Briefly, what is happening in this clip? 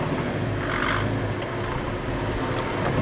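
First-generation Nissan Xterra's engine running at low speed under load as the truck crawls up a sandy trench, a steady low drone.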